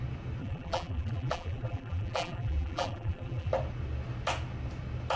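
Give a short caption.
A series of about seven sharp, short clicks at uneven intervals from small parts being handled by hand on a model airplane wing, over a steady low hum.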